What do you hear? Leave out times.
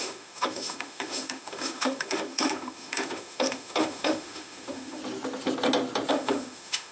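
Drill press chuck being opened and tightened to swap a quarter-inch bit for a hole saw: many irregular quick metallic clicks and ratcheting.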